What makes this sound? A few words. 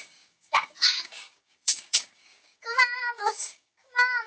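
child singing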